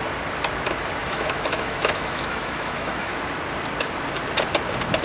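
Steady outdoor background noise with a vehicle-like hum, over which come scattered light clicks and taps of a Torx screwdriver and hands working at the plastic indicator lens beside a Scania truck headlight, the clicks growing more frequent near the end.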